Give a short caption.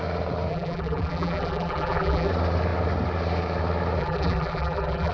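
Large search-and-rescue helicopter running close by as it comes in and hovers low over the slope, rotor chop and turbine whine together.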